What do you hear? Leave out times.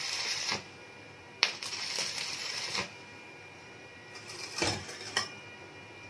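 Electric arc welding in short runs.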